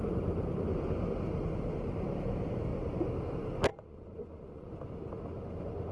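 Motorcycle engine running at low speed, with a sharp click about three and a half seconds in, after which the sound drops quieter.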